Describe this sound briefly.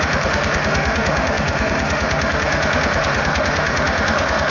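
Single-cylinder diesel engine of a two-wheel walking tractor running under load, a fast, even chugging as it pulls a loaded wooden trailer through mud and water.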